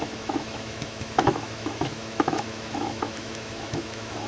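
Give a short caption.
Hands posing a plastic Transformers Studio Series Bonecrusher action figure: irregular clicks and light taps from its jointed limbs and claw arm being moved.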